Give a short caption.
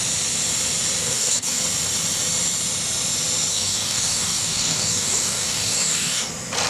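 Jooke automatic template sewing machine with laser cutter at work: a steady hiss with machine noise beneath.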